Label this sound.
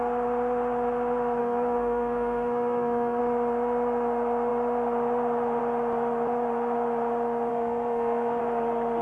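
commentator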